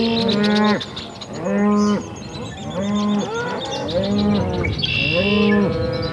Nebraska, USA - End of the afternoon in a field, in Nebraska
Cows and bulls calling and mooing, bird singing, the end of the afternoon in the countryside... Recorded around a pound in the countryside of Nebraska (USA), at the end of the day. Sound recorded by a MS setup Schoeps CCM41+CCM8 Sound Devices 788T recorder with CL8 MS is encoded in STEREO Left-Right recorded in may 2013 in Nebraska, USA.
19 May 2013, 18:00